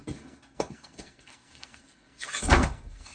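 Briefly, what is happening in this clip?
Unboxing and handling of a monitor-mount box and its parts.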